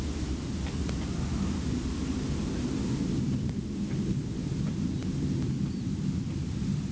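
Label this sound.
rumble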